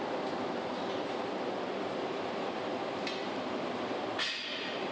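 Steady loud running of workshop machinery, with sharp metal clanks of steel rods against ingot-mould trays about three seconds in and again just after four seconds.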